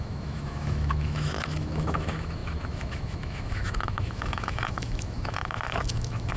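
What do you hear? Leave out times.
Hardcover picture book being handled and its pages turned.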